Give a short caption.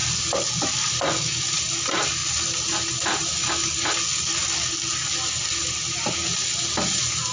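A wooden spatula stirring and scraping a mashed-potato and onion filling around a non-stick frying pan, with irregular scrapes and taps against the pan over a steady sizzle of the mixture cooking.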